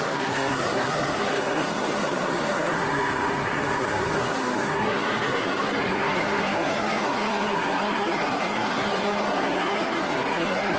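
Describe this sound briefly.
Massey Ferguson 35X tractor's three-cylinder diesel engine running steadily.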